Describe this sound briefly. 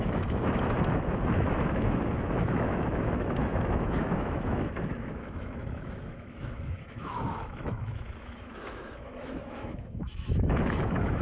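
Hardtail mountain bike riding fast down a dirt bike-park trail: a continuous rumble of the tyres on dirt and the rattle of the unsuspended frame and chain over rough ground, mixed with wind on the microphone. The noise drops away briefly a few times.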